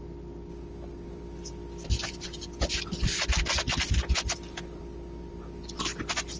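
Gloved hands smoothing a sheet of carbon fiber cloth flat on a plate: soft rustling and scraping for about two seconds in the middle, then a few more handling sounds with a light knock near the end.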